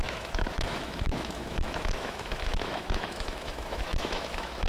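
Dense, irregular crackling and popping: sharp clicks several times a second over a steady low rumble and hiss, as in an experimental noise soundtrack.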